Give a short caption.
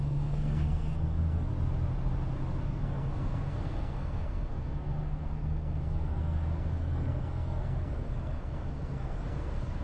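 MAN truck's diesel engine running under way, heard from inside the cab as the truck pulls onto the motorway, its low note shifting a few times.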